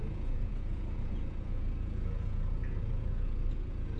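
New Holland T5060 tractor's diesel engine running steadily at an even speed.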